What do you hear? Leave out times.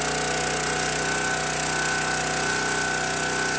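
Log splitter's small gas engine and hydraulic pump running steadily.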